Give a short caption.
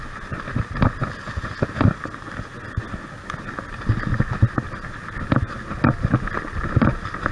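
Electric mountain bike riding fast over a dry, leaf-covered dirt trail: a constant rumble and rattle of tyres and frame on the rough ground, with irregular sharp knocks as the bike jolts over bumps and roots.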